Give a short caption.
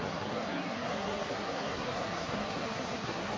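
Sea surf breaking and washing onto a sandy beach: a steady, even rush of noise.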